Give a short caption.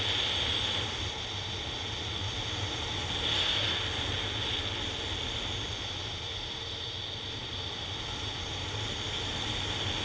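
Honda Nighthawk 750's air-cooled inline-four running under way, with heavy wind rush over the microphone.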